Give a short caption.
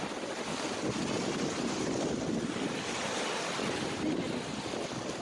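Small waves breaking and washing up on a sandy beach, with wind buffeting the microphone.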